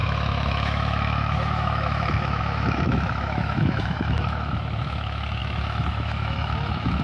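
Massey Ferguson 240 tractor's three-cylinder diesel engine running steadily under working load as it cultivates between orchard rows, a low continuous hum with a few louder surges a little past the middle.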